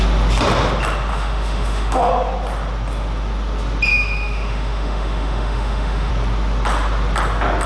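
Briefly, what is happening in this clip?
Table tennis ball strikes and bounces: a few separate sharp knocks and short high pings over a steady low hum of the hall.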